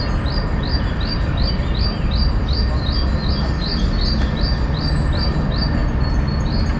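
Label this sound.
bird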